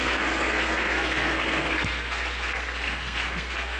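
Congregation applauding, the clapping slowly dying down, with one sharp knock about two seconds in.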